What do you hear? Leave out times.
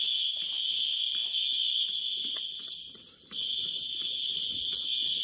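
Fire alarm horn strobes of a school's fire alarm system sounding in alarm.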